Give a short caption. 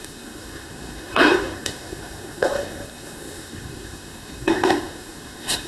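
Scattered sharp plastic knocks and taps.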